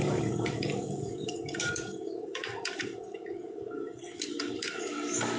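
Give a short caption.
Scattered light metallic clicks and clinks, a dozen or so spread irregularly, over a faint low hum: hand tools being handled to unbolt the starter motor cover.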